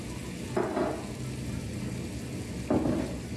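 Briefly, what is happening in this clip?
Melted butter and a little cooking oil sizzling steadily in a frying pan.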